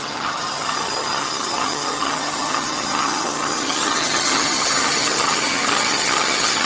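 Hydraulic power unit of a wire-mesh crimping machine running steadily, its electric motor and pump giving a continuous machine hum with a whine. It grows a little louder and brighter about halfway through.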